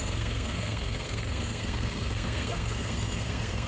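Mahindra tractor's diesel engine running steadily at low revs, a constant low pulsing drone.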